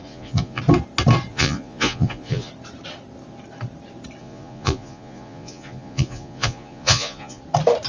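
Scattered light clicks and knocks of a stand mixer's stainless steel bowl and beater being handled and the bowl twisted on its base, with the motor off. The clicks come in a cluster in the first two seconds, once near the middle, and again toward the end.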